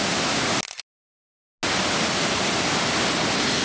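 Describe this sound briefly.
Maligne River whitewater rushing through the canyon.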